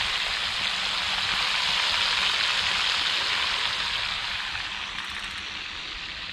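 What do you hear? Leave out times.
Small trout frying in hot oil.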